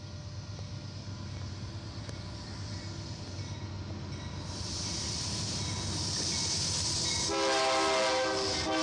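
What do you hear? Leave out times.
BNSF manifest freight train approaching and passing, its diesel locomotives' rumble growing louder.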